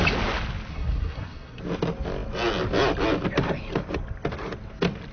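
A big blue catfish thrashing in a landing net at the side of a boat, splashing and churning the water, with scattered knocks and scrapes from about two seconds in.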